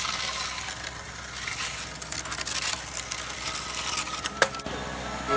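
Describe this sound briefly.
Rustling and scuffing from a handheld phone camera being carried while walking, over a steady low rumble.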